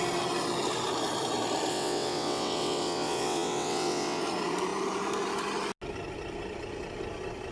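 Engine sound of a scale RC tipper truck, a diesel running steadily from its sound module. It breaks off sharply about five and a half seconds in, then carries on quieter, with faint short beeps near the end.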